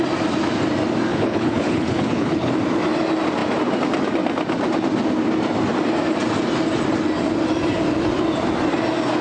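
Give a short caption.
Double-stack intermodal container train's well cars rolling past: a loud, steady rumble and clatter of steel wheels on the rails.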